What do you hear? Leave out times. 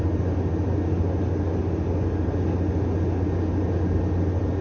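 Ship's engine running with a steady low drone as the vessel moves through the water.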